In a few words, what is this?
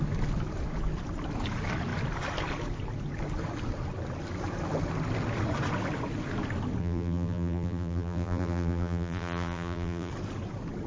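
waves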